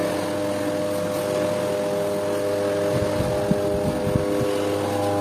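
A steady hum made of several steady tones over a low drone, shifting slightly a couple of times, with a few faint taps in the middle.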